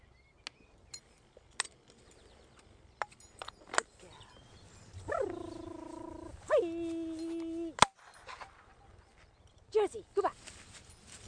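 A gundog dummy launcher firing once with a single sharp crack, sending a canvas dummy out for the dogs to retrieve. Before it come a few light clicks and two long, steady pitched notes.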